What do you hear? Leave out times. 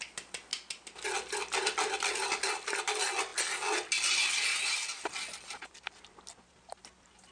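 Wire whisk beating flour into simmering broth in a cast iron Dutch oven to thicken gravy, its metal tines clicking rapidly against the pot.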